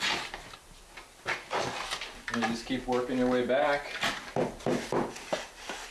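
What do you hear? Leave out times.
An aluminium box-edge straightedge scraping across sand-and-cement shower-floor mortar as it is screeded, in long gritty strokes.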